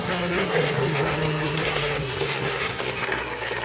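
Piston engine and propeller of a single-engine WWII fighter flying past overhead, its engine note dropping in pitch as it goes by.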